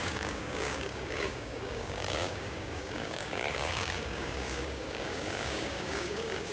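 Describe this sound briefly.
Supercross dirt-bike engines revving around the stadium track, several bikes at once, their pitch rising and falling as riders go on and off the throttle over a steady rumble.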